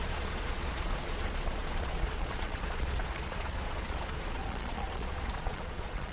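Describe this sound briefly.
Steady rush of pouring, gushing water.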